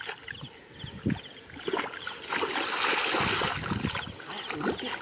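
Feet wading through shallow muddy water, sloshing and splashing, loudest about two and a half seconds in.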